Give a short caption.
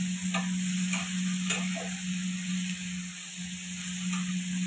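Chopped onions and garlic sizzling on a flat steel tawa over a gas burner as they are browned. A steel spatula scrapes and clicks against the pan again and again as they are stirred.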